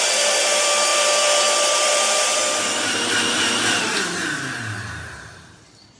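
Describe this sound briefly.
Electric mixer grinder with a steel jar grinding bread slices.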